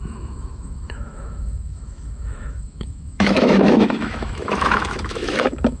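A hand scooping wet boiled deer corn out of a plastic bucket, the kernels rustling and scraping against the plastic for about two seconds, starting about halfway in.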